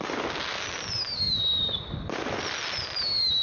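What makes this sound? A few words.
fireworks cake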